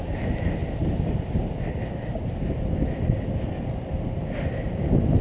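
Wind buffeting the microphone of a handlebar-mounted GoPro HD Hero2 on a moving road bike: a steady low rumble, with a brief knock about three seconds in.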